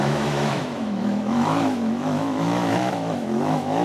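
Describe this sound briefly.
Off-road race buggy's engine revving hard under load on a rocky hill climb, its pitch rising and falling again and again.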